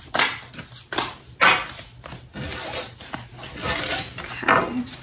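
Tarot cards being gathered up from a cloth-covered table: a run of short slides, flicks and taps of card against card, the sharpest about one and a half seconds in, with a longer rustle of cards being stacked toward the end.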